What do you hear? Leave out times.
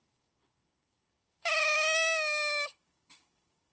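Pet otter giving high, squeaky calls while its head is rubbed.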